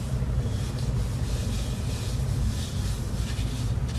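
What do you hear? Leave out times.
Soft repeated scrubbing of a wet acetone towelette rubbed over the skin of the face and neck, faint above a steady low hum.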